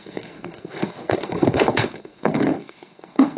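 Handling noise of the camera being moved about: a quick run of knocks and clatters about a second in, then a few more single knocks later.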